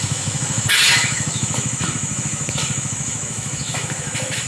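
Outdoor ambience: a steady, high-pitched hiss over a low, even rumble, with one short, loud hiss about half a second in.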